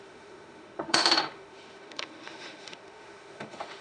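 A cooking utensil clanks against a frying pan about a second in, with a short metallic ring, followed by a few lighter clicks and knocks of utensil on pan.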